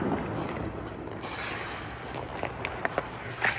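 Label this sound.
ice hockey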